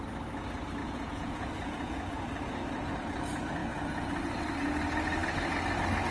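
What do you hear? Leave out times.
Diesel engine of a UD Quester GWE 370 crane-carrier truck running steadily just after start-up.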